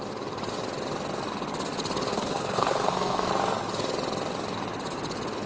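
A portable generator's small engine running steadily with an even, rapid pulse, growing a little louder for about a second around two and a half seconds in.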